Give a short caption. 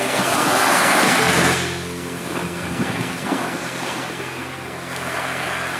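Small waves washing up onto a sand beach.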